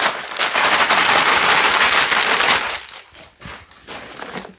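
Potting mix pouring out of a plastic bag into a raised garden bed: a dense crackling rustle of soil and bag for about three seconds. It then drops to faint scraping and a few soft clicks as the soil is spread by hand.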